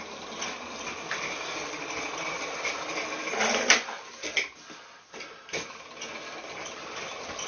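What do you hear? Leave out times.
Small hot-air Stirling engine toy car running along a countertop, its engine driving the wheels through a band: a fast, steady mechanical clatter. The clatter breaks off briefly a couple of times, and there are a few sharp knocks.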